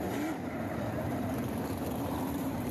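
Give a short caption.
A field of 700-horsepower winged sprint cars' V8 engines running hard on the dirt oval as a loud, continuous drone, with individual engines rising and falling in pitch as cars go by.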